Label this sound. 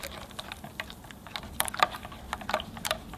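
pouring milk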